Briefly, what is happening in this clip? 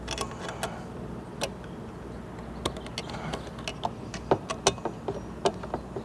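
Irregular small clicks, ticks and rattles of needle-nose pliers and bundled control wires being worked by hand as the wiring is pulled free.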